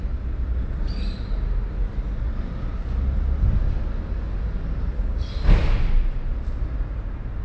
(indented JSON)
{
  "date": "2011-09-30 13:15:00",
  "description": "Brussels, Rue Bosquet, birds in a cage",
  "latitude": "50.83",
  "longitude": "4.35",
  "altitude": "68",
  "timezone": "Europe/Brussels"
}